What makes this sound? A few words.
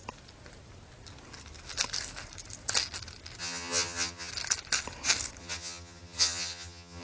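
fish handling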